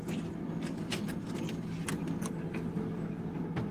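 A person chewing seasoned french fries close to the microphone: many small, irregular mouth clicks and smacks. Under it runs the steady low hum of the car.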